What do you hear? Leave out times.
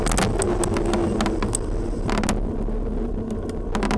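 Steady wind rush buffeting the microphone of a bike-mounted action camera on a fast road-bike descent.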